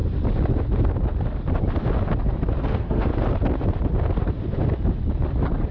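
Strong wind buffeting the microphone in irregular gusts, on a small open boat running through choppy sea.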